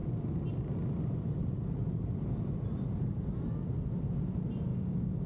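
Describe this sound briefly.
Steady road and traffic noise of a car driving through city streets, a low even rumble with no sharp events.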